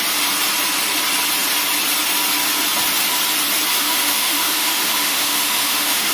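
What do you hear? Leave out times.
Large band sawmill running steadily, its blade ripping lengthwise through a thick timber plank fed past on the carriage, with a constant machine hum under the cutting noise.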